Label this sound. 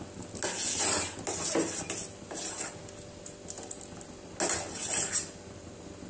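spoon stirring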